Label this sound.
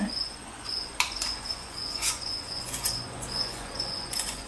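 cricket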